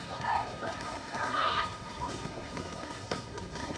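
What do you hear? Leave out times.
Voices calling out across an outdoor soccer field during play.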